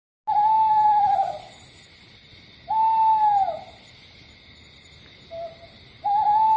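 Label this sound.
owl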